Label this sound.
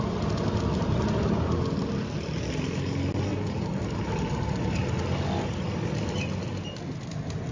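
arc welder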